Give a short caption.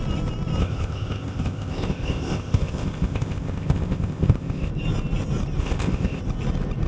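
Steady road noise inside a box truck's cab while driving: a constant low rumble of engine and tyres.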